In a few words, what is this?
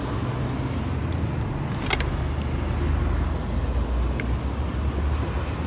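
vehicle engine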